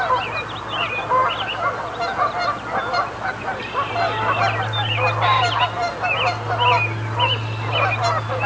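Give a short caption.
A dense, continuous chorus of many short honking bird calls overlapping one another, typical of a flock of geese calling.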